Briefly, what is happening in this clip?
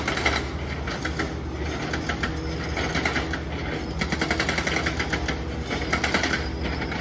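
Komatsu hydraulic excavators' diesel engines running, with irregular knocks, clanks and crashes as the machines break up a building.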